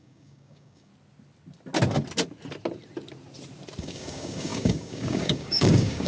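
A 1968 Volkswagen Beetle's door unlatching and opening with a few sharp clicks about two seconds in, followed by rustling and shuffling as someone climbs in, with one heavy thump near the end as they drop onto the seat.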